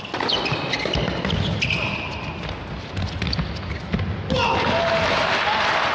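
A tennis rally on an indoor hard court: a run of sharp ball strikes and bounces with short high shoe squeaks. Near the end, crowd applause breaks out.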